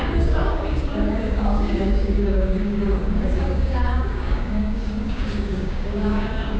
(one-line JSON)
{"title": "cologne, marienburg, dentist waiting room", "date": "2011-11-16 15:26:00", "description": "Inside a dentist's waiting room. The sound of people talking in a reverbing room atmosphere, beeping signal from a machine, telephone and doorbells, the receptionists talking to patients, a patient leaving.\nsoundmap nrw - social ambiences and topographic field recordings", "latitude": "50.89", "longitude": "6.97", "altitude": "56", "timezone": "Europe/Berlin"}